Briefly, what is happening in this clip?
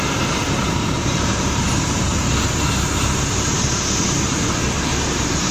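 Inside a 2006 New Flyer D40LF city bus, its Cummins ISL diesel engine running with steady road and cabin noise.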